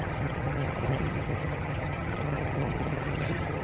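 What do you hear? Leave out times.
A Norfolk Southern freight train's cars rolling across a steel truss bridge: a steady low rumble that does not let up.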